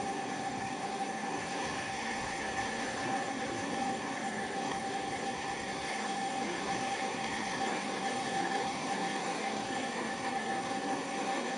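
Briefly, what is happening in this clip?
Homemade iron-core axial flux pulse motor running, its rotor disc spinning.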